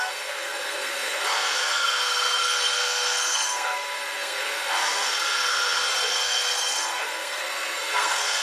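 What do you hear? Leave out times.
End mill trochoidal-milling a titanium blisk with liquid-nitrogen through-tool cooling and MQL.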